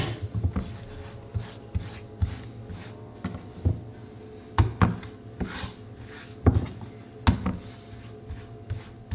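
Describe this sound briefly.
Hands slapping, pressing and rubbing a raw steak against a wooden cutting board.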